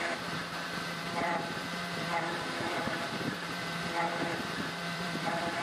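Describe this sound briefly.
3040T desktop CNC router engraving aluminium with a 90° engraving bit: the spindle runs at 10,000 rpm with a steady high whine. Over it.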